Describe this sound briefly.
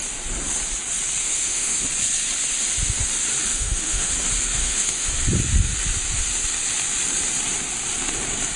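Marinated lamb steaks sizzling on a charcoal grill grate as they are laid over the hot coals with tongs: a steady hiss, with a few dull low thumps.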